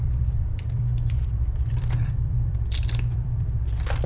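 Plastic parts bags crinkling and rustling as they are handled, in several short spells, over a steady low hum.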